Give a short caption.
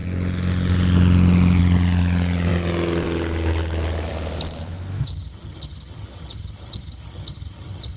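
Cessna 150's Continental O-200 engine and propeller running steadily.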